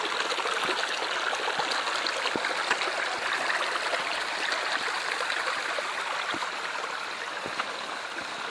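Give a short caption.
Snowmelt water running and trickling over the rocks of a stony trail that has turned into a small stream, with a few faint clicks.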